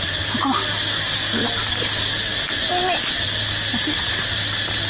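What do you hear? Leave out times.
Steady outdoor chorus of crickets and other insects.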